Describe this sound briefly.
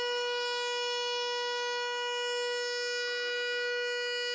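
American Signal T-112 electromechanical outdoor warning siren sounding a steady alert tone, holding one pitch with a long string of overtones.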